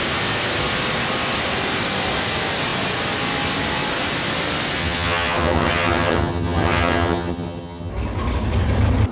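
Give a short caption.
Four-barrel carbureted, naturally aspirated 454 cubic-inch LSX V8 making a full-throttle dyno pull.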